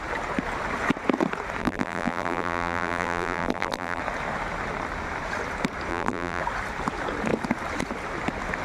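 Heavy rain falling onto a flooded street, a steady hiss of water with scattered sharp taps of drops close by.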